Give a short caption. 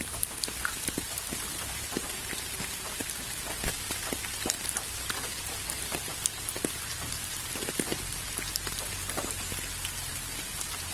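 Steady rainfall, with many separate drops ticking close by among the patter.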